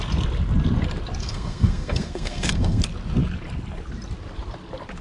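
Wind buffeting the microphone, a low rumble that eases off toward the end, with a few sharp clicks scattered through.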